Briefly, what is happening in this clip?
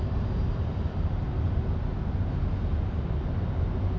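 Steady traffic noise from an elevated highway, with a low wind rumble on the microphone and a faint steady hum throughout.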